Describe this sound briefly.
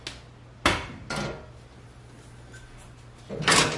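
Kitchenware being handled and put away: an irregular string of clatters, knocks and clinks from pots, lids and utensils.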